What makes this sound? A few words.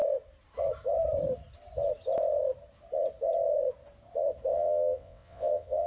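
dove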